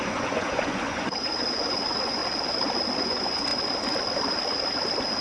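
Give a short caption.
Running stream.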